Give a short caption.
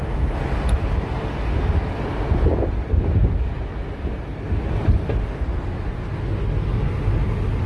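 Wind buffeting the microphone, a steady low rumble, over the noise of a moving vehicle.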